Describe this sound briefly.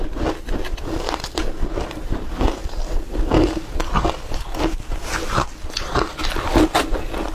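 Ice being bitten and chewed, close to the microphones: dense, irregular crunching and crackling of frosty shaved ice.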